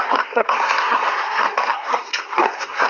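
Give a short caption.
Close-miked chewing of a mouthful of crushed, refrozen mixed-berry ice: a fast, even run of crisp crunches.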